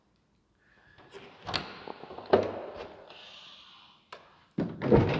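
The rear glass hatch of an ARE truck cap being unlatched and swung open: a few clicks and knocks from the latch handle and hatch, a brief hiss in the middle, and a louder thunk near the end.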